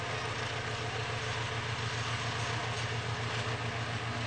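SM42 diesel-electric shunting locomotive hauling passenger coaches past at close range. Its diesel engine runs with a deep, steady note that pulses quickly.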